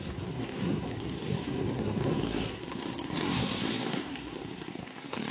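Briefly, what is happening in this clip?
A model airplane's Saito FA-62 four-stroke glow engine running under changing throttle. Its pitch rises and falls.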